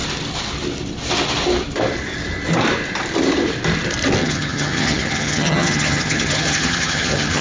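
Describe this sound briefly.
Work noise in a food-production kitchen: irregular knocks and clatter of utensils and equipment over a steady high machine whine.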